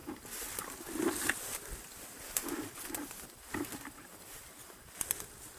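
Footsteps rustling and crackling through forest undergrowth, irregular steps on leaves, grass and twigs over a steady background hiss.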